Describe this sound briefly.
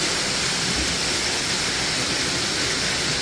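Artificial waterfall pouring off a rock overhang into a pool: a steady, even rush of falling water.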